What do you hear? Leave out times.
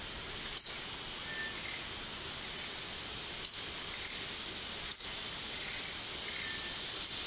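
Tropical forest ambience: a steady high-pitched insect drone.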